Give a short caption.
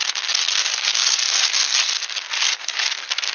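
Wind rushing over the microphone at riding speed: a faint, crackling hiss with no low end, swelling and easing.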